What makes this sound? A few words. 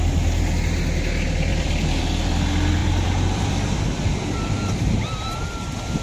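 car engine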